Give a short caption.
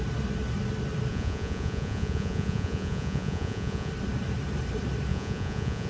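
NI Railways Class 3000 (CAF C3K) diesel multiple unit running between stations, heard from inside the train: a steady rumble of the engine and wheels on the track, with a faint steady whine over it.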